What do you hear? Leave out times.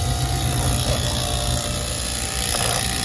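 Steady machine hum with a constant mid-pitched tone running through it.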